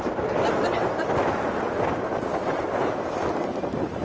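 Wind buffeting the microphone on the open top deck of a moving ferry, a steady loud rushing noise.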